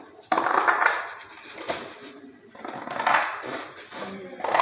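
Sheets of stiff yellow paper handled by hand, rustling and flapping in four short bursts, with light clinking from glass bangles on the moving wrist.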